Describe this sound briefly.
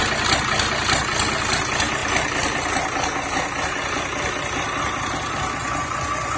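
FPT Iveco N60-400 six-cylinder marine diesel engine idling just after starting, with a steady, even beat of firing pulses.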